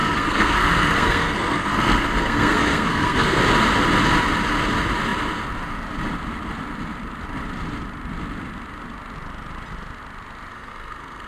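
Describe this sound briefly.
Scooter riding along a road.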